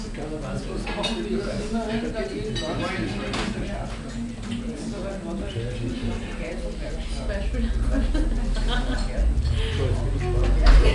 vienna, schidgasse, beizn - wien, schildgasse, beizn
cityscape vienna, recorded summer 2007, nearfield stereo recordings